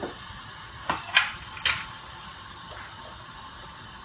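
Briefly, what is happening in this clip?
A few light clinks and knocks of kitchen utensils and pans, scattered and some in quick pairs, over a faint steady hiss.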